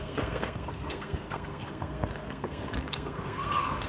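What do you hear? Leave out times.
Eating sounds: chewing, and fingers mixing rice and fish curry on metal plates, a scatter of soft clicks and wet smacks.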